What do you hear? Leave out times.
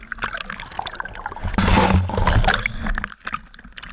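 Muddy stormwater runoff flowing and sloshing around a camera set at water level in the flow, with many small scattered ticks.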